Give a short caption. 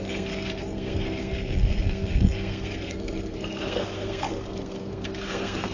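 A steady engine drone runs throughout.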